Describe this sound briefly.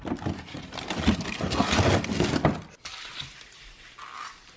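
Clear plastic film crinkling and tearing as it is pulled off a pizza, in two long crackly stretches.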